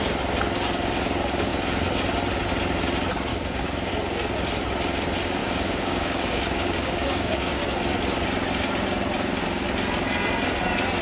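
A small engine running steadily under street noise, with one sharp click about three seconds in.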